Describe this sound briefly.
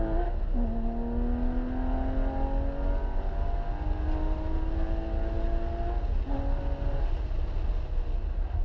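Porsche 996 Carrera 2's flat-six engine heard from inside the cabin at track pace, revving up and dropping back repeatedly as the driver accelerates, shifts and brakes.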